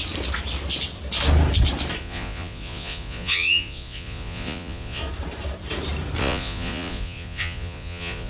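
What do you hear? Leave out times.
Small finches bathing in a shallow water tray: bouts of splashing and wing-flapping.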